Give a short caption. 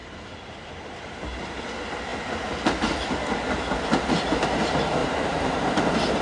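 An R46 subway train passes close by.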